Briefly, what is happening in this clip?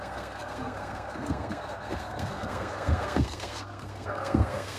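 Hand trowel scraping and smoothing wet concrete along the top of a wooden form.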